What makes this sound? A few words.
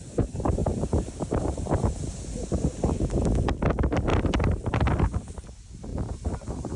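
wind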